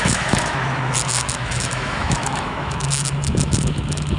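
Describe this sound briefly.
Bicycle rolling over pavement, with steady wind rumble on the microphone and many short clicks and rattles from the bike jolting over the surface.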